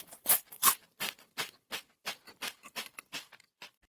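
A run of short, crisp crunching clicks, about three a second, growing sparser and fainter, then a single duller thud near the end.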